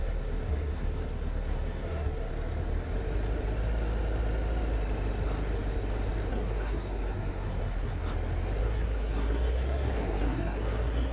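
Motorcycle being ridden down a steep hill road: the engine running steadily under a heavy low rumble of wind on the camera microphone, with a faint thin whine rising briefly twice.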